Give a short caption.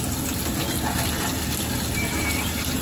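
Eggs frying in oil in a nonstick pan, a steady sizzle, with a metal spatula scraping and tapping the pan now and then.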